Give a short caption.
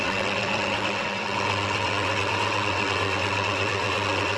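Small metal lathe running steadily, spindle and gearing giving a constant hum made up of several steady tones as it turns an aluminium rod.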